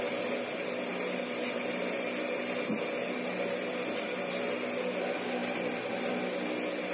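Steady hum of a running electric motor with a constant airy hiss, unchanging throughout.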